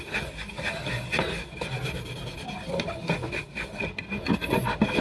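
Cloth rubbing over a plastic helmet visor, wiping off metal-polish residue: a faint, irregular scuffing with two light knocks, about one and a half seconds in and near the end.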